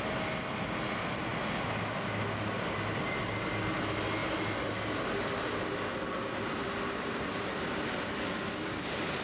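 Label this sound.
freight train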